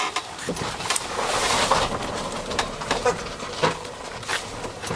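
Golf cart rolling down a steep concrete path: a steady rolling noise with scattered clicks and rattles from the cart.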